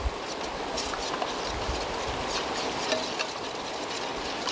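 A metal spoon stirring a wet oil-and-spice marinade in a stainless steel tray, with faint scrapes and clicks, over the steady rushing of a stream.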